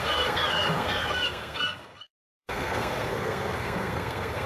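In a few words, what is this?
gull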